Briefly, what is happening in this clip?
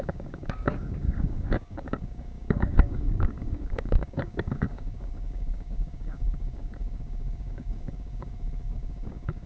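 Wire shopping cart rolling across a supermarket floor: a steady low rumble from its wheels.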